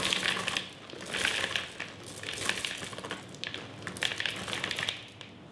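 Chocolate pieces being shaken out of a plastic zip-lock bag into a plastic bowl: the bag crinkling and the pieces clattering into the bowl in several shakes about a second apart.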